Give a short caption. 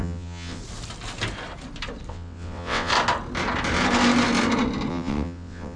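The sheet-metal hood of a 1955 Mack B42 truck being unlatched and lifted open: clicks and knocks from the latch and panel.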